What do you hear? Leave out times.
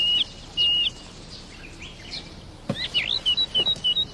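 Small songbirds chirping.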